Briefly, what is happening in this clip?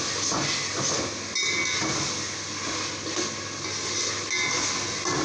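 Metal spoon stirring chicken and vegetables frying in oil in a stainless steel pot.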